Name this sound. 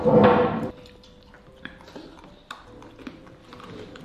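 chopsticks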